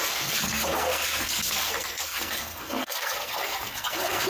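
Boots wading and sloshing through shallow water along a flooded mine passage, in irregular splashy steps with a brief pause about three seconds in.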